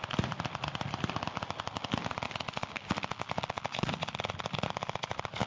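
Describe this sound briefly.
Ground-level firecracker battery of the batteria alla bolognese type.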